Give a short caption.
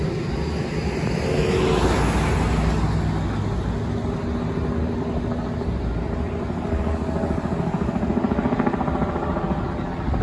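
Police helicopter circling overhead, a steady rotor and engine drone that slowly shifts in pitch.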